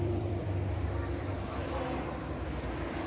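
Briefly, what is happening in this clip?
Steady road traffic on a busy multi-lane road: engines and tyres of passing cars and trucks.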